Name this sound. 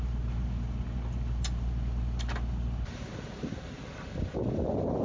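boat engine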